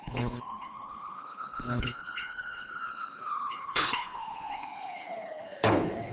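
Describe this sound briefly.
Siren wailing in slow sweeps.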